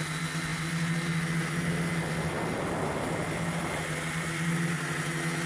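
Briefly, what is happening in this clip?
Camera drone's electric motors and propellers heard from on board: a steady hum with a thin high whine.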